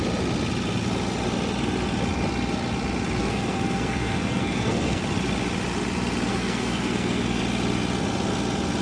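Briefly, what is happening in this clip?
Compact tractor engine running steadily as the tractor drives along.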